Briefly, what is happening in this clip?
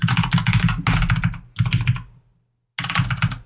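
Typing on a computer keyboard in rapid runs of keystrokes, broken by short pauses.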